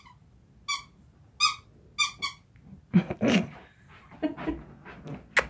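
A squeaky dog toy squeaked five times in quick, short squeaks. After that come some shuffling noises and two sharp clicks near the end.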